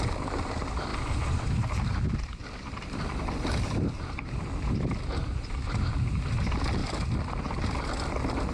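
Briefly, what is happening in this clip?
Wind rushing over the microphone of a mountain bike descending a rough enduro trail, with the constant rattle and knocks of the bike and its tyres on the dirt.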